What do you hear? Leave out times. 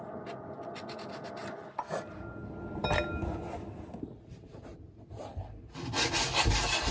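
Food-prep sounds: sharp knocks on a wooden chopping board and the rasping scrape of a blade shaving ribbons off a courgette.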